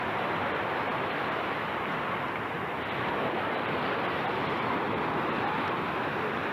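Small surf waves washing steadily onto a sandy shore, a continuous even rush with faint distant voices of people on the beach.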